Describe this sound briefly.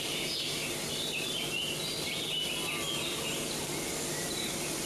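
Several small birds singing and calling at once, a faint, continuous chorus of quick chirps and trills.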